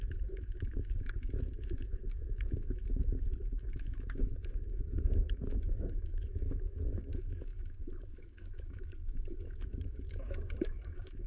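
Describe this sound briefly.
Underwater noise picked up by a submerged camera: a steady low rumble of moving water with many scattered faint clicks and crackles.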